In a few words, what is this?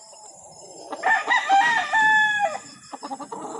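rooster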